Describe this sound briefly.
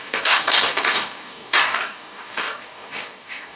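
Empty foil Felix cat-food pouch crinkling and crackling as a cat bats and pounces on it on the floor.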